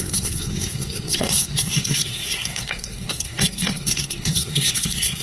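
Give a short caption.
Scattered light clicks and taps of hands and a utensil working a stuffed paratha: butter being dotted over the vegetable filling and the dough being folded over it.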